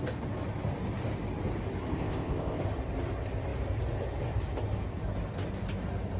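Steady low rumble of a moving passenger train, heard inside the coach. Several sharp metal clicks and knocks sound over it; the first, right at the start, come from a hand working the toilet door's steel latch.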